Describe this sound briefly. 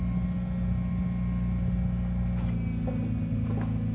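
Engine running the hydraulic pump of a truck-mounted log splitter.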